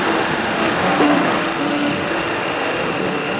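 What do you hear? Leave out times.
Steam train drawing out past the platform: the locomotive moves away and the coaches roll by with a steady rushing noise that slowly fades.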